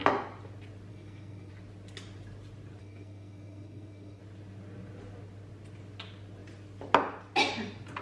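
Small spice jars knocking and clinking as they are handled and set down on a kitchen counter: a couple of sharp knocks at the start, then a quick run of louder knocks near the end. A steady low hum runs underneath.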